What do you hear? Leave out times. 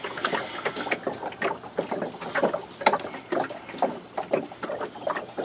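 Small boat moving through floodwater.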